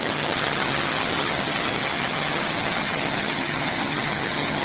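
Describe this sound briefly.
Muddy floodwater rushing in a torrent, a loud steady wash of churning water.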